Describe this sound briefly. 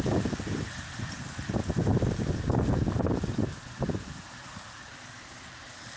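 Heavy thunderstorm rain pouring down.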